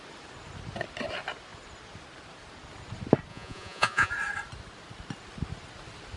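A metal spoon scraping herb paste out of a mortar and knocking against dishes. There are soft scrapes early, then a sharp clink about three seconds in and a cluster of clinks just after four seconds that ring briefly.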